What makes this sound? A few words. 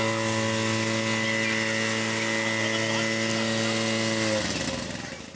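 fire pump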